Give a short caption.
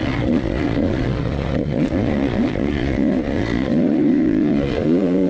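Kawasaki 450 single-cylinder four-stroke dirt bike being ridden, its engine revving up and down through the gears, with wind noise on the onboard microphone.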